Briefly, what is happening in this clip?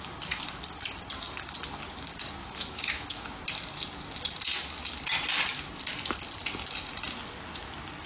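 Egg-coated bread rolls deep frying in hot oil.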